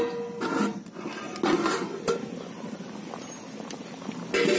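Metal cookware clinking: an aluminium plate lid on a metal kadai gives a ringing clank at the start, then a few sharper knocks, and a louder clatter near the end.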